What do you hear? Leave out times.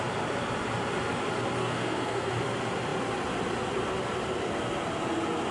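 JR West electric train running into the station out of a tunnel and passing close alongside the platform, with a steady rumble of wheels on rail. Over the rumble a whine falls slowly and evenly in pitch.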